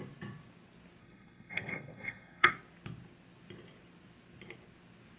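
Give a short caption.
Knife and fork clinking and scraping against a ceramic plate while cutting a ribeye steak: scattered short clicks and scrapes.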